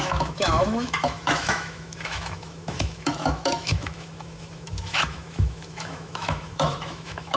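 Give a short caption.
A white pestle pounding and pressing shredded green papaya and salted crab in a stainless steel bowl, used in place of a mortar, while a spoon tosses the salad: irregular knocks and clinks against the metal bowl with wet mashing between them.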